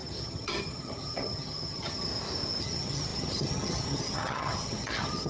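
A spatula stirring thick chickpea batter in a kadhai: a few sharp knocks against the pan and a short scrape about halfway through. A steady high-pitched tone runs underneath.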